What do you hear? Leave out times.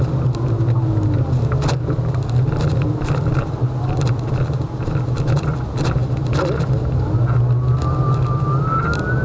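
Steady low hum and road noise of a Solowheel electric unicycle riding along a city street, with traffic around.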